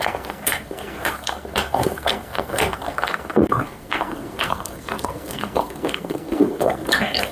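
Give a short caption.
Close-miked biting and chewing of crunchy fried chicken snacks and cheese balls: a continuous run of short, crisp crunches and crackles.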